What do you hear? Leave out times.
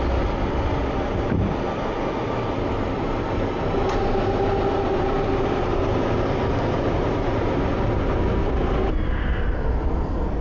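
A car engine idles steadily.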